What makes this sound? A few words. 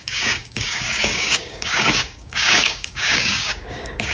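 painting on paper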